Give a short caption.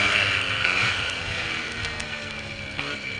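Racing VéloSolex's small two-stroke engine running at speed.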